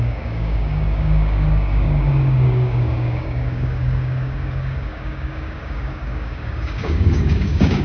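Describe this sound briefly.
Steady, faint airflow hiss from a 16-inch MacBook Pro M1 Max's cooling fans spinning at about 2,400 RPM, barely audible under the louder low rumble of cars passing outside, which swells and fades.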